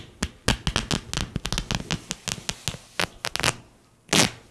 Sound effects > Objects / House appliances
Ripping Fabric, Tearing by hand
Tearing fabric apart by hand.
tearing, ripping, clothing, fabric, destruction, foley